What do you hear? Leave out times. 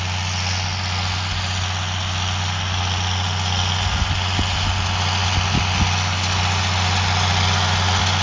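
Tractor engine running steadily.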